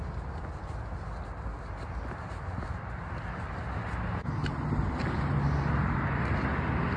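Footsteps on a dirt trail over the steady noise of road traffic, which grows louder about halfway through.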